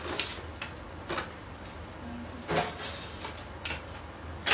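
Items being rummaged through and handled over a plastic bag: rustling with a few short knocks and clatters, the sharpest near the end.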